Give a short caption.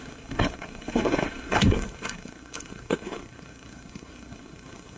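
Handling noise picked up by a camera mounted on a ParkZone Radian RC glider.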